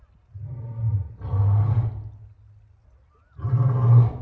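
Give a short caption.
A man's voice making two long, loud wordless cries.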